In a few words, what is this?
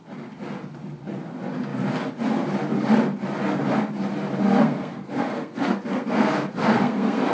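pens on paper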